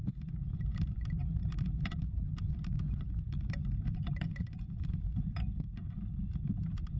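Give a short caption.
Wind buffeting an onboard camera's microphone and tyre noise rumbling on asphalt as an engineless soapbox racer coasts downhill at speed. Sharp knocks and rattles from the car's body come more often in the later part.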